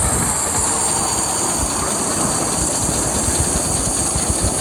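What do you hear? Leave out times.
7¼-inch gauge Quarry Hunslet live-steam locomotive running and working up a gradient, heard from the footplate: exhaust beats and wheels clattering over the rail joints. A steady hiss of steam runs underneath, with the left-hand cylinder drain cock leaking slightly.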